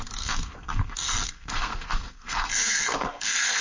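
Fishing reel ratcheting in several short bursts of clicking while a hooked fish, which the angler takes for a small carp, is being played.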